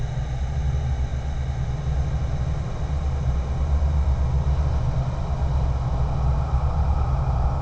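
Metro train approaching on its track: a steady low rumble with a rushing noise over it that grows a little louder in the second half.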